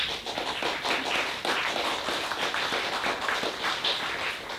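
A small audience applauding: dense hand-clapping that starts abruptly and thins out near the end.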